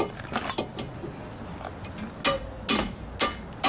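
Hammer striking a hand impact screwdriver seated in a stuck Phillips-head rotor screw: a few light metal clicks, then four sharp metallic hits about half a second apart in the second half, breaking the screw loose.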